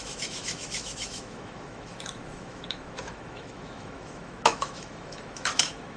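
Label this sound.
hand rubbing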